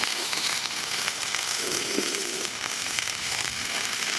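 Whole softshell turtle sizzling in a pot over a wood fire: a steady hiss with scattered crackles.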